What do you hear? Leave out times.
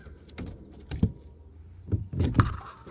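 Scattered light knocks and clicks of fishing tackle being handled against a plastic kayak as the line is gathered and the rod is picked up, over a low steady rumble.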